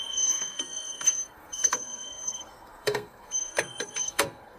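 Pen-type voltage tester giving a high, steady beep, sounding three times for about a second each with gaps between, as it is held to the terminals inside an electrical panel to find which supply lines are live. Light clicks and taps come from the tester touching the terminals.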